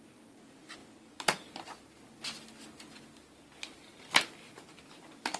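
Yu-Gi-Oh trading cards being handled and set down on a playmat: a scattered series of short, sharp taps and flicks, the loudest about four and a half seconds in.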